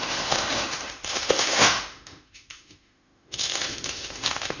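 Strips of sealed plastic bags of diamond-painting drills crinkling and rustling as they are handled. The rustling stops for about a second in the middle, then starts again.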